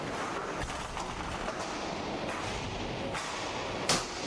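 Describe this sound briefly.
Inline hockey play: steady rink noise with a few sharp knocks of sticks and puck.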